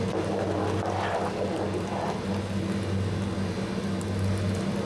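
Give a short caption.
Thick sugar syrup boiling hard in a pan, a steady bubbling sizzle, under a low steady hum.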